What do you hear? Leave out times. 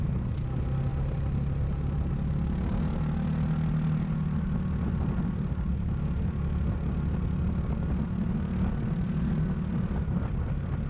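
Yamaha Grizzly 700 ATV's single-cylinder four-stroke engine running steadily while riding a dirt trail, its pitch rising and falling a little with the throttle.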